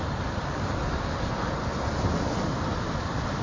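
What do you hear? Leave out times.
Steady roar of sea surf breaking on a rocky shore, mixed with wind rumble on the microphone.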